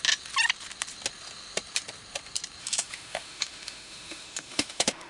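Kitchen clatter: many light, irregular clicks and clinks of jars and containers being handled on the counter, over a low steady hiss from the lidded wok.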